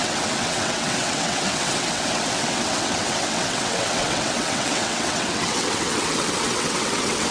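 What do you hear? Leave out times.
Waterfall rushing steadily, an even noise of falling water with no change in level.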